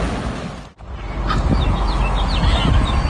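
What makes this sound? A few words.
glacier calving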